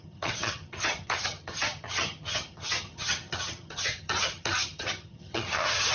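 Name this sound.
spatula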